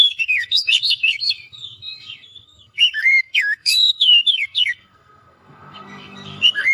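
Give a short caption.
Oriental magpie-robin (kacer) singing.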